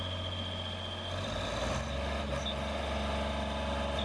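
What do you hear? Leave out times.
The water-cooled Deutz diesel engine of a JLG 460SJ boom lift running steadily.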